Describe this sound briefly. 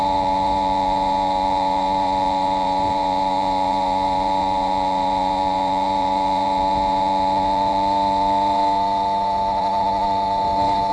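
Two-stroke bicycle engine kit with an AF80 crank and 49 mm cylinder running under load at a steady pitch while cruising.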